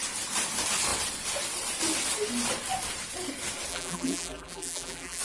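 Lay's potato chip packets crinkling and rustling as several are torn open and handled at once, with repeated short sharp crackles of the plastic film.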